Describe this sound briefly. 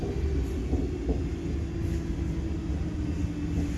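Munich U-Bahn train heard from inside the car, rumbling.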